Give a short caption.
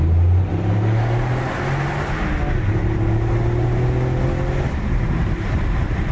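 Toyota GR Yaris's turbocharged 1.6-litre three-cylinder engine under hard acceleration, heard from inside the cabin.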